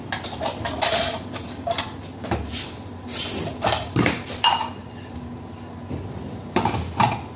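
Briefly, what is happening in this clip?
Metal parts of a dismantled LED downlight (finned heatsink, reflector and housing) clinking and knocking as they are handled and set down on a workbench. The knocks come in irregular bursts.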